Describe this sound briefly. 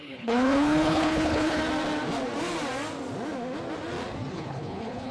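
Stunt car engine revving.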